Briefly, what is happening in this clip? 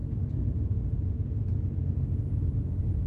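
Steady low rumble of a vehicle on the move, engine and road noise together.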